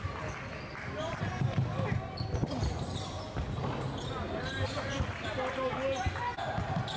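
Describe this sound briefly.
Live basketball game sounds in a large gym: a ball bouncing on the hardwood court in repeated knocks, with players' shouts and calls mixed in, echoing in the hall.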